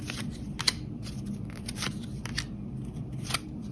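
A stack of Score football trading cards being flipped through by hand, the cards sliding and snapping against each other in faint, irregular clicks.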